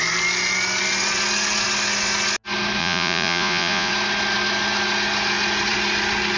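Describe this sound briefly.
Stand mixer motor running steadily, its flat beater creaming shortening and sugar in a steel bowl.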